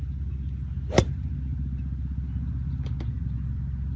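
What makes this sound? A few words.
golf club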